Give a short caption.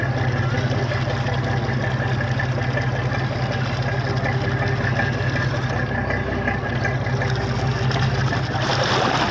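Fishing boat's engine running steadily, a low even hum.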